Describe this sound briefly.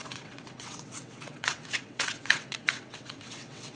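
A deck of tarot cards being shuffled by hand: irregular flicks and snaps of cards sliding against each other, coming in short clusters with brief pauses between.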